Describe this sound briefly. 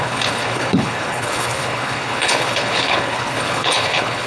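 Small hard craft supplies handled and set down on a work table.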